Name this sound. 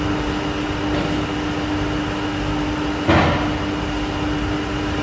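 machine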